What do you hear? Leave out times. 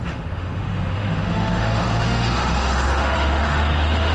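MAN truck's diesel engine roaring as the tractor unit accelerates hard past, pulling through the gears with the engine note dropping at each shift.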